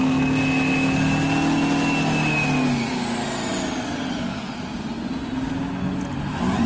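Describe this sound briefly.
Tracked self-propelled howitzers driving past one after another, their heavy engines running steadily.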